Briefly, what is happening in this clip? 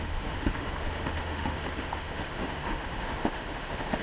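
Maple syrup boiling hard in a lidded stockpot over an open flame, close to the finished-syrup point of about 104 °C. It is a faint steady low rumble with scattered small pops and clicks.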